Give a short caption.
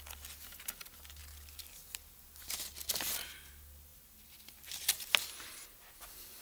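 Rustling and handling of papers, with several light clicks and knocks.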